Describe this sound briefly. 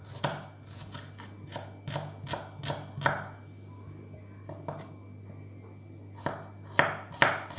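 Kitchen knife slicing shallots and garlic on a wooden cutting board.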